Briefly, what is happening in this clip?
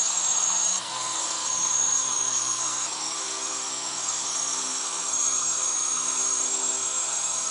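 Hobby CNC router running as its 2 mm three-flute cutter engraves letters into a board. The spindle gives a steady high whine, and the stepper motors hum in tones that change pitch as the machine moves from stroke to stroke.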